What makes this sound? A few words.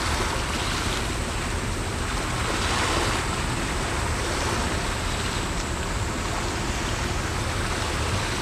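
waves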